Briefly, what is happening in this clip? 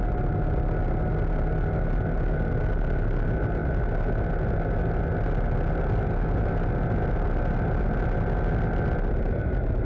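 Porsche Cayman S's flat-six engine at full throttle at high speed, heard inside the cabin over loud wind and road noise.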